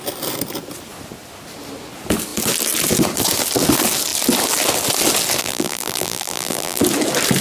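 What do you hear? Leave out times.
Plastic shrink-wrap being torn off a model kit box.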